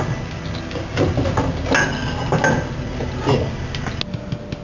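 A utensil clinking and scraping against a frying pan as sliced garlic is stirred in olive oil, over a light steady sizzle. There are about six irregular clinks, and they stop about four seconds in. The garlic is being fried gently to scent the oil.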